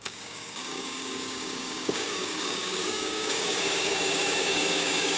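Cordless drill boring into a sailboat's fibreglass hull, drilling the light-fitting screw holes oversize for an epoxy fill. A couple of clicks come first, then the drill runs steadily from about half a second in, growing louder as it bites.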